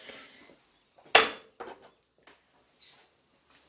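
Metal chainsaw clutch drums with sprockets being handled and set down on a workbench. One sharp metallic clink with a short ring comes about one and a half seconds in, then a few lighter knocks.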